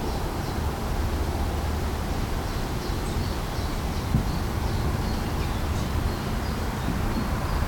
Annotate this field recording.
trigonometrischer punkt am weißen stein, udenbreth, eifel, belgische grenze, 05.07.2008, 17:10, wikipedia: Mit seinen 692 m ü. NN ist der Weiße Stein nicht nur der höchste Berg von Rureifel bzw. Nordeifel und die höchste Erhebung des linksrheinischen Nordrhein-Westfalen, sondern auch die zweithöchste Erhebung in Belgien, obgleich seine höchste Stelle (vermutlich) wenige Meter östlich der B 265 auf deutschem Gebiet liegt. Sie befindet sich an einer nicht genau gekennzeichneten Position innerhalb eines bewaldeten Bereichs, der die hiesig ovalförmige 690-Meter-Höhenlinie übersteigt und etwas nordwestlich von dem an der kleinen Zufahrtstraße rund 60 m west-nordwestlich eines Wasserbehälters bzw. nördlich eines Parkplatzes auf 689,4 m ü. NN befindlichen trigonometrischem Punkt liegt.